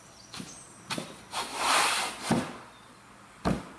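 Wooden panels of a flat-pack drawer box being slid into their rebates, with a scraping rush about one and a half seconds in and several sharp wooden knocks as the pieces seat together.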